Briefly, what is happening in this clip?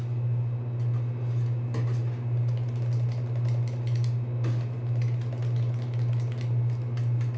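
Two metal spatulas chopping, tapping and scraping ice-cream mix on a stainless-steel cold plate, with scattered sharp clinks of steel on steel as the mix is worked while it freezes. A steady low hum runs underneath and is the loudest sound.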